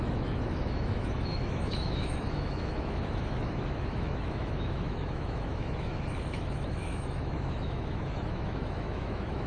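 Steady low rushing outdoor background noise, with a few faint bird chirps about one and a half seconds in.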